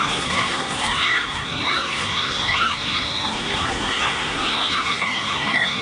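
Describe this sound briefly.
A dense spring chorus of birds and frogs calling from the marsh: many overlapping chirping calls.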